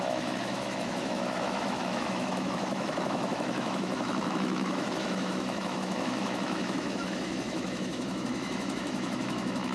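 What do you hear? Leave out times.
Helicopter's engine and two-blade main rotor running loud and steady as it hovers low and settles to land.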